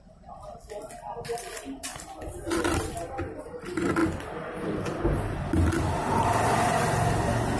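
A few light knocks and clicks from the plastic filter container being handled, the sharpest about five and a half seconds in, followed by a steady soft rushing noise.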